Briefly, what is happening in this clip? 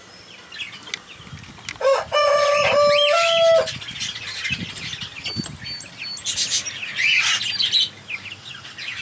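Grey cockatiel and other birds giving short, high chirps and whistles on and off.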